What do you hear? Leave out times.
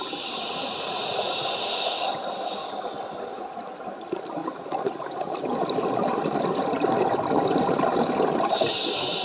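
Scuba diver breathing through a regulator underwater.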